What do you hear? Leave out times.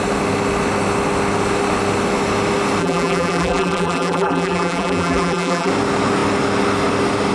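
Jet engine noise on an airport ramp: a steady high turbine whine over an even hum.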